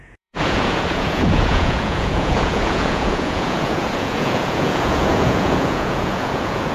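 Small surf breaking and washing up a sandy beach, with wind on the microphone. It is a steady rushing noise that cuts in abruptly under half a second in, after a brief silence.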